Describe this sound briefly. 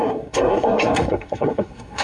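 Scattered light clicks, taps and rustles of small objects being handled and set down.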